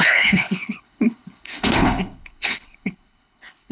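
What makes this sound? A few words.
voice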